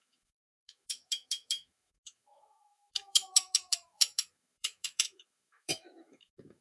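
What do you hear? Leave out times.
Sharp clicks from handling a plastic RC toy car and its packaging, coming in quick runs of three to five.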